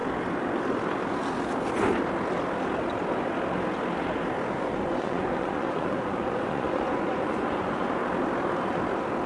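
Steady wash of wind and harbour water, with a faint steady hum from a passing container ship. There is a brief thump about one and a half seconds in.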